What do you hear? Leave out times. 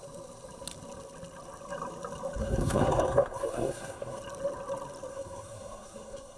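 Scuba diver breathing through a regulator underwater.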